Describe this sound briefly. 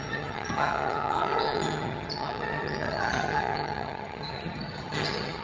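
Basketball being dribbled on a hardwood gym floor during live play, with players and spectators calling out.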